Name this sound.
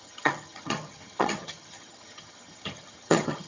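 spatula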